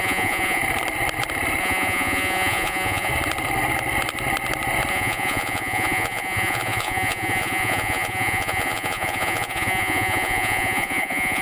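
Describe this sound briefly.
BMW G650 Xchallenge's single-cylinder engine running steadily as the bike rides a rough dirt trail, heard from a camera mounted on the bike. Frequent small knocks and rattles run through it.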